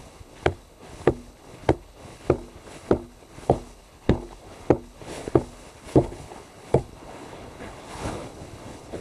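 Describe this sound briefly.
Hatchet striking the wood of a log wall.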